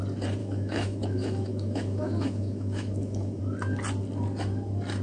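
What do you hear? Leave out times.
A person chewing a mouthful of salad of lettuce, apple and tomato close to the microphone, a run of short wet clicks and crunches scattered irregularly through, over a steady low hum.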